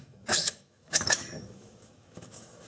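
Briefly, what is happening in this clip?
AR-15 bolt carrier and charging handle sliding and clicking into the upper receiver.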